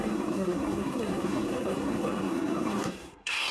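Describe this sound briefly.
Bench drill press running steadily as its bit drills into a small PVC block.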